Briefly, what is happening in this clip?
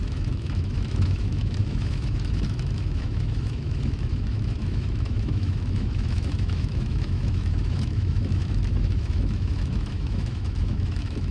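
A car driving on wet roads in the rain: a steady low road rumble with an even hiss of tyres on wet road and falling rain.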